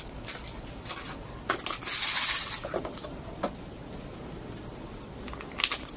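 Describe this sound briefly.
Foil-lined plastic food sachets being torn open and crinkled by hand, in irregular rustling bursts with small clicks between, while dry rice is poured from a sachet into a plastic meal tray.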